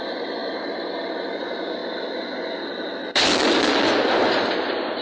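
A tank's engine and tracks run steadily. About two-thirds of the way in comes a single sudden, very loud blast of heavy gunfire, which dies away over about a second and a half.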